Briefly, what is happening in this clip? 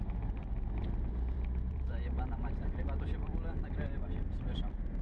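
Steady engine and road noise inside a small car driving on a city road, with a voice heard on and off over it.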